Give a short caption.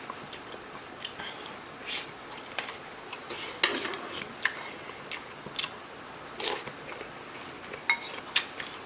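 Close-miked eating sounds: a person chewing mouthfuls of army base stew (budae jjigae) and rice, with many short clicks of the spoon and chopsticks against the pot and dishes.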